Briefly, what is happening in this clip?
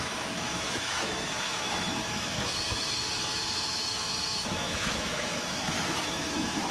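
Wet/dry shop vacuum switched on and running steadily with a motor whine, its hose sucking leftover water and dirt from the bottom of a hot tub.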